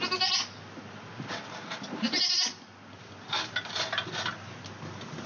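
Nigerian Dwarf goat bleating: loud, quavering calls, one near the start and another about two seconds later, with more shorter calls after.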